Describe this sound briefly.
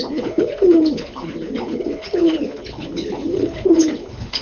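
Domestic pigeons cooing almost without a break, a low warbling coo that swells and fades in waves, with many short, high chirps from zebra finches scattered through it.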